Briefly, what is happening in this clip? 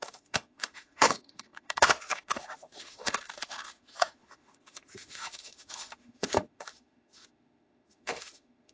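Small cardboard hockey card box (Upper Deck Trilogy) being opened and handled, with scattered sharp cracks and snaps of the cardboard.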